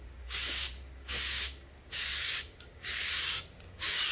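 Aerosol can of Steel-It weldable stainless primer spraying in five short hissing bursts, each about half a second long, with short pauses between.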